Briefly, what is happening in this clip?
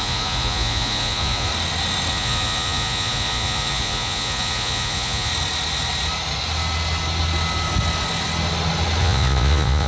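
A machine starts abruptly and runs steadily: a continuous mechanical whir and hiss with several steady whining tones.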